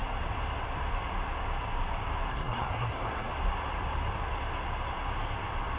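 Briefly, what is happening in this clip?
Passenger train running steadily, heard from inside the carriage: a continuous low rumble under a steady rushing noise.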